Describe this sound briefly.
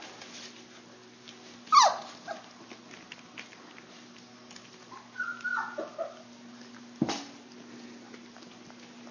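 Four-week-old Pyrenean Mastiff puppies giving a few short cries while they play.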